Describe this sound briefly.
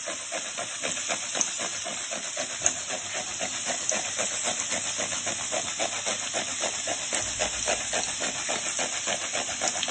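Red chili pepper rubbed in quick, repeated strokes across a flat handheld metal grater, over a frying pan of bacon, mushrooms and peas sizzling steadily.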